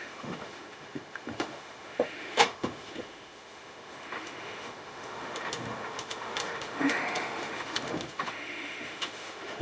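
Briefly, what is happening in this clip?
Scattered light clicks and knocks of hands handling a threaded metal part at a lathe chuck.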